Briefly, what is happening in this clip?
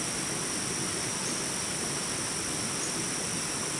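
Steady, high-pitched drone of an insect chorus.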